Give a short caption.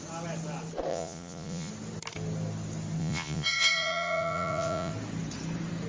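Potato fries frying in oil in a stainless-steel deep fryer as tongs stir them.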